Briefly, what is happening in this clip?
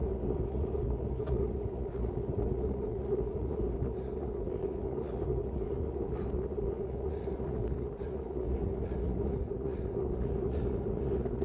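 Steady wind rush buffeting a bike-mounted action camera's microphone, over the rumble of road-bike tyres on asphalt, as the bike rides fast along a highway.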